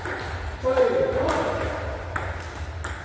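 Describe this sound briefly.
Table tennis rallies: the plastic ball clicking off the paddles and bouncing on the table in quick alternation, over and over.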